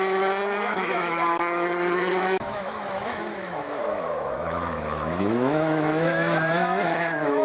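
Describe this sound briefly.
Rally cars' engines at high revs as they pass on the stage, in back-to-back clips: the pitch holds steady, drops sharply and climbs again with gear changes and lifts.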